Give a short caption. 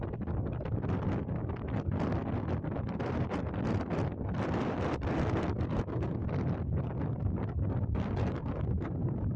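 Strong, gusty wind blowing across the microphone.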